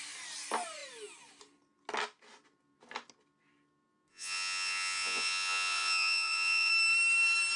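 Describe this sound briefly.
DeWalt compact router running with a steady high whine as it cuts along the edges of a wooden end-table frame.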